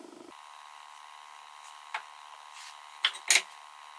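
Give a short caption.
Three short knocks of wood on the pine table top as a glued strip is set into the frame's corner, the last two close together and the loudest, over a faint steady hum.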